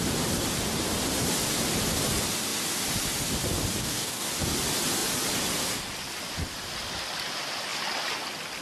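Strong wind over rough, whitecapped open water: a loud steady rushing hiss with gusty low rumbling on the microphone. About six seconds in it drops suddenly to a quieter, softer hiss.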